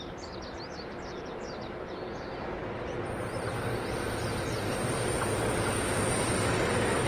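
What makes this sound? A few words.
freight train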